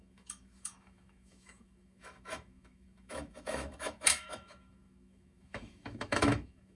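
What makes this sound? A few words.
outboard motor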